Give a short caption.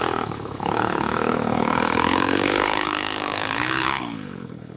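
Dirt bike engine revving and accelerating under hard throttle, its pitch rising and falling with the throttle and gear changes.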